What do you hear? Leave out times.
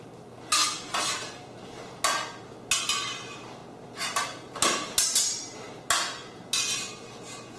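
Swords and bucklers clashing in a sword-and-buckler bout: irregular sharp metallic clanks that ring briefly, a dozen or so.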